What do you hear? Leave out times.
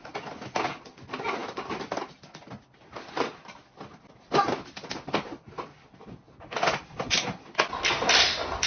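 Irregular clatter and knocks of plastic toys being picked up and packed into a bag, with rustling of plastic and fabric.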